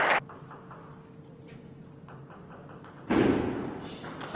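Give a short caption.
Table tennis ball being struck and bouncing on the table over loud hall noise.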